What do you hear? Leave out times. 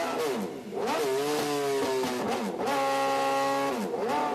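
PGM V8 motorcycle's 2-litre V8, built from two Yamaha R1 cylinder banks, revving.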